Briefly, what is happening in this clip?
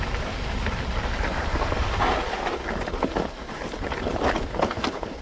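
Mountain bike rolling over a stony dirt track: wind rumbling on the microphone, with the tyres crunching over loose rock and the bike rattling.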